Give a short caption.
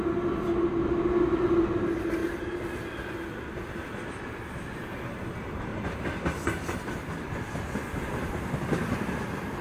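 A VL10U two-section DC electric locomotive passes close by.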